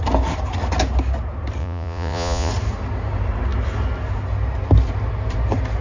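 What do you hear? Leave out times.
Apple Watch Ultra's cardboard box and paper wrap being handled: rustling and scraping as the box comes out of the carton and the wrap is opened.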